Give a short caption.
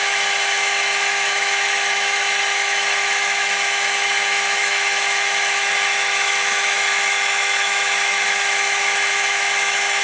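Metal lathe cutting a spinning workpiece.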